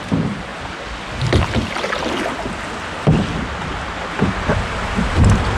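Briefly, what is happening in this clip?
Fast, high river water rushing around a canoe and a bridge pier, a steady wash of water noise.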